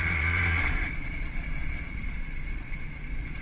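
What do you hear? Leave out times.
WSK 125's two-stroke single-cylinder engine, fitted with a Dellorto PHBG carburettor and CDI ignition, pulling away from a standstill and accelerating.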